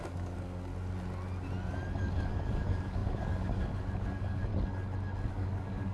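EGO Power+ LM2135SP 56 V battery self-propelled lawn mower running steadily while cutting grass, with a low hum. About one and a half seconds in, a whine rises in pitch and then holds steady. A single thump comes about five seconds in.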